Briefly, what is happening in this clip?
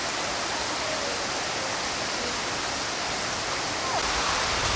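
Steady rush of running water.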